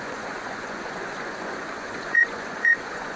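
Two short high beeps, about half a second apart near the end, over a steady hiss: the DJI GO 4 app's obstacle-proximity warning as the Phantom 4 Pro's sensors pick up vegetation close by.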